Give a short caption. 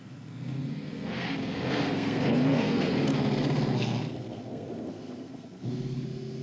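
Leyland P76 V8 revving hard as the car drives past across rough grass.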